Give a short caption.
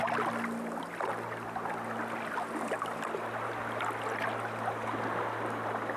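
Canoe paddles dipping and splashing while river water rushes past the hull through choppy water. Later comes the steady rush of a waterfall's rapids.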